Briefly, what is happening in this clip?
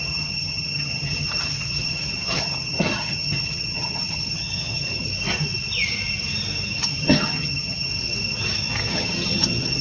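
Steady, high-pitched insect drone holding two even pitches, with a few sharp clicks scattered through it.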